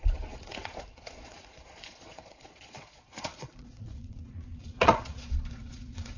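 Plastic oven-roasting bag crinkling and rustling as it is handled and gathered closed around a turkey, with one sharp louder crackle about four and a half seconds in. A steady low hum starts a little past halfway.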